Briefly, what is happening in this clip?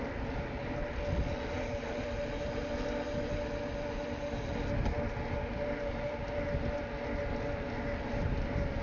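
Bicycle being ridden: wind buffeting the microphone over a steady hum from the wide tyres rolling, the hum's pitch drifting slightly as the speed changes.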